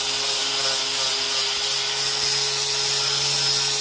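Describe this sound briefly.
Angle grinder with a sanding disc running steadily against a car's steel fender, grinding the paint off a dent down to bare metal: a constant motor whine under a grinding hiss.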